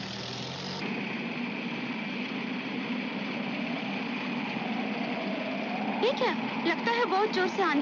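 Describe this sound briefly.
A jeep engine running steadily under a howling wind that slowly rises and falls in pitch.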